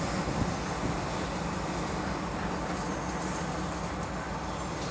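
CSR SDD7 diesel-electric locomotive running steadily as it slowly hauls a train of coaches, a low engine hum over rolling wheel noise.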